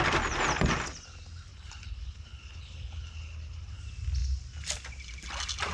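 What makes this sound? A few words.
fish splash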